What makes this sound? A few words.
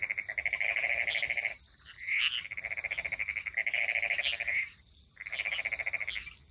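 frogs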